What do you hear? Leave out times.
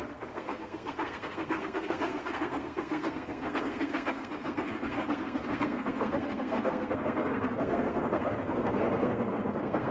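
Steam-hauled train running past.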